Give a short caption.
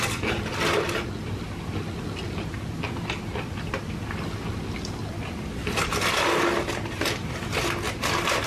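Close-miked chewing of fried chicken nuggets.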